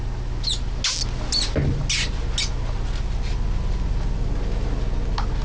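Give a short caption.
Newborn pink mouse squeaking.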